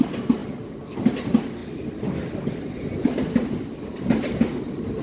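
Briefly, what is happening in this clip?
LNER Azuma multiple unit running past along the platform.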